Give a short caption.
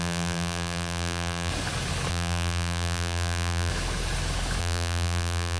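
Pork pieces simmering in sauce in a plow-disc pan over a wood fire: a steady hiss.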